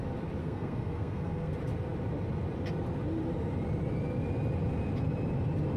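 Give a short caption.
Airbus A320 on its takeoff roll, heard from the cockpit: a steady loud rumble of the engines and the wheels on the runway, growing a little louder as the aircraft gathers speed.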